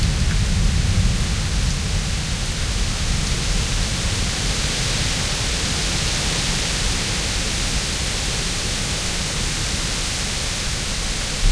Suburb ambience, light rain, raindrops on concrete, heavy wind, thunders. Recording was made with 3DIO + Sound Devices Mix Pre 10 II.
ambience, lightning, nature, rain, raindrops, storm, suburb, thunder, trees, weather, wind